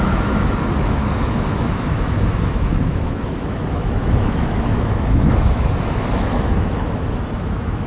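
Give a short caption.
Road traffic noise: a steady low rumble that swells several times as vehicles pass.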